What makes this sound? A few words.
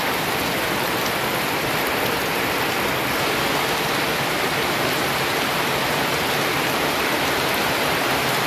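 rain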